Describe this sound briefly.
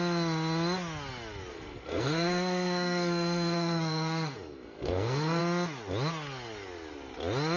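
Husqvarna 345 two-stroke chainsaw bucking a log.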